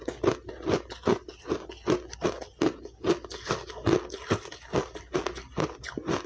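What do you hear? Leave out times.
Close-miked chewing of crushed and powdery refrozen ice.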